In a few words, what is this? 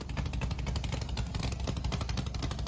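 truck engine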